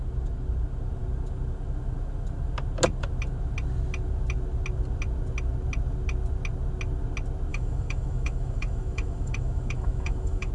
Sound effects > Vehicles
Driving down the road and needing to switch lanes.